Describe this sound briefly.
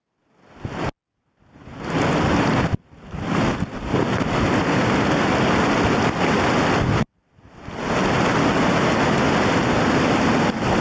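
Steady rushing noise, of the kind wind or running water makes, in a string of short clips that start and stop abruptly with brief silences between them.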